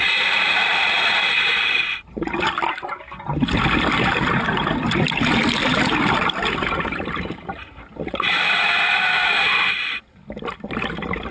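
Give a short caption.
A scuba diver breathing through a regulator underwater.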